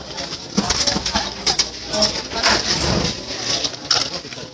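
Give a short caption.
People talking in the background, broken by irregular sharp knocks and bangs throughout.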